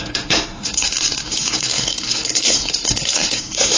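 Plastic wrapping crinkling and a cardboard mailing box being handled, in an irregular run of crackles and tearing rustles with a few louder ones in the second half.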